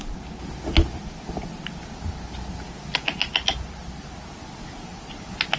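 Short runs of sharp, light clicks, several in quick succession at a time, with a single duller knock about a second in, over a quiet background.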